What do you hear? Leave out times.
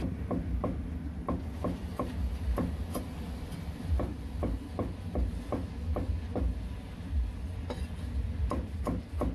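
Cleaver chopping cooked offal on a wooden chopping board.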